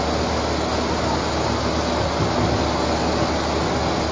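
Steady whirring of large electric fans running, with a low steady hum beneath it.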